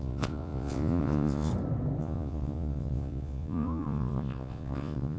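Steady low hum of a car cabin, with one sharp click about half a second in and one short, whiny call that rises and falls a little after three and a half seconds in.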